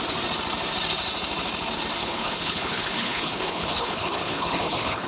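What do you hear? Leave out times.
Homemade engine-driven circular rip saw (srekel) cutting lengthwise through a mahogany log: steady saw-through-wood noise over the running engine, with a few short sharp knocks.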